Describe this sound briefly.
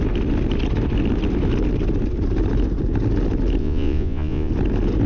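Loud, steady rumble of travel along a gravel dirt track, with wind buffeting the microphone.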